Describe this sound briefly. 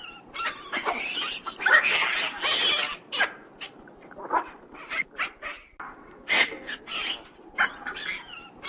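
Troop of hamadryas baboons calling.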